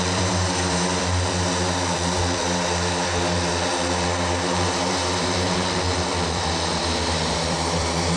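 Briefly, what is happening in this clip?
The Hexa electric vertical-takeoff aircraft's 18 electric motors and propellers hovering.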